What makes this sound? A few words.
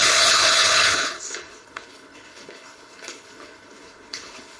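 coffee grinder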